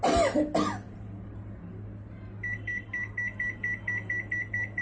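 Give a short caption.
Samsung microwave oven's keypad beeping as its buttons are pressed: a couple of single beeps.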